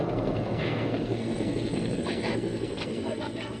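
Loud battle sound from war footage: the deep, rumbling roar of a large explosion and its fireball carries on, with a rapid rattle in the first second.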